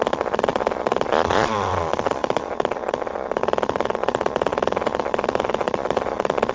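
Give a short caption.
Vintage Homelite XL-76 two-stroke chainsaw running on half choke just after a cold start, the saw having sat unused for a couple of months. Its engine speed falls away and picks back up several times.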